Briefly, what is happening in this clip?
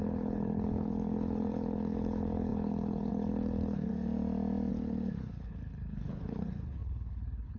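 Yamaha Grizzly ATV's single-cylinder four-stroke engine running steadily as the quad is ridden, its pitch rising and falling a little with the throttle.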